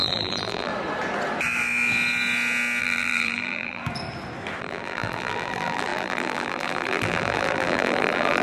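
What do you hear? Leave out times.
Gymnasium crowd noise with many overlapping voices and a basketball being bounced.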